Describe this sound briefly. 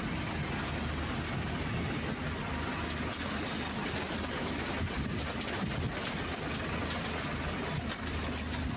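Heavy diesel machinery, an excavator and dump trucks, running steadily: a continuous low engine drone under a broad rushing noise.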